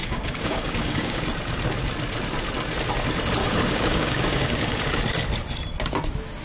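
Usha sewing machine stitching a seam, its needle running in a fast, even rattle for about five seconds before it stops. A few separate clicks follow near the end as the work is handled at the machine.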